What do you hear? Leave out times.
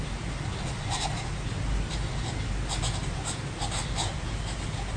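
Felt-tip marker scratching faintly across paper in a series of short, irregular colouring strokes.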